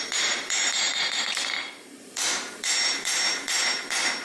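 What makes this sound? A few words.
hammer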